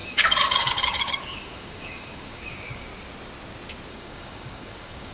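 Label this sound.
turkey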